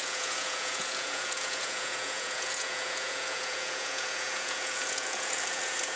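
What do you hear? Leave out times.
Dyson DC05 cylinder vacuum cleaner running, with a steady high motor whine and a whistling airflow tone that slides up and down in pitch as the floor tool is fitted and pushed over carpet.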